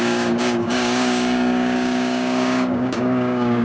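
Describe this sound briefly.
Small race car's engine heard from inside the cabin while lapping a circuit, its note climbing under acceleration and dropping sharply several times as the driver lifts and shifts for the corners.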